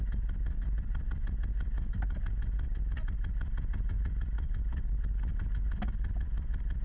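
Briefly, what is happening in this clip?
Small boat's engine running steadily at an even speed, a loud continuous rumble with no change in pitch.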